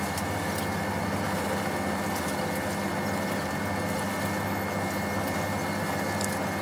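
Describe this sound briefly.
Steady low hum of the Sunflower ferry's engines and machinery heard inside a passenger cabin.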